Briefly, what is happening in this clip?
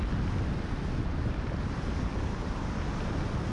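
Wind buffeting a GoPro Hero11's microphone during a fast downhill ski run, a loud steady rush with a heavy low rumble.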